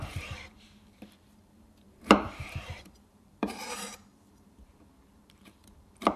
Sound effects > Human sounds and actions
cutting tomato
Slicing tomato in a kitchen
knife, tomato, slicing, cook, vegetables, cooking, cutting, kitchen, food, board, slice, vegetable